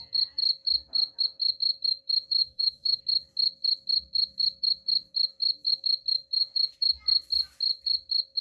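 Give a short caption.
Cricket chirping.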